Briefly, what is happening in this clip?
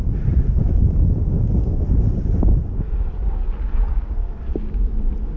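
Wind buffeting a helmet-mounted camera microphone as a snowboarder rides downhill, a steady low rumble rising and falling, with the board hissing over the snow and a few short knocks.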